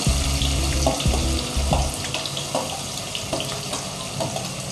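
Chopped onions frying in hot oil in a kadhai, a steady sizzle with small crackles as they are tipped in.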